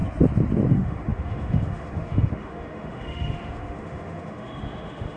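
Pencil shading on drawing paper: quick back-and-forth rubbing strokes, heard as rough low scratches through the drawing surface. They are densest in the first second, with single strokes again about two seconds in, over a steady low background rumble.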